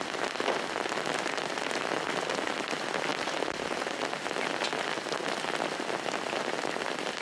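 A light rain shower: a steady patter with many separate raindrops ticking close by. It stops suddenly near the end.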